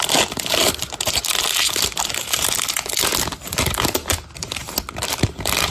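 Crinkling and tearing of a 1994 Leaf baseball card pack's wrapper as the pack is ripped open and handled: a dense run of irregular crackles that dies away near the end.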